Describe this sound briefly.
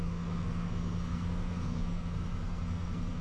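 Kodiak truck's engine running steadily while driving slowly, with a constant low hum and road noise.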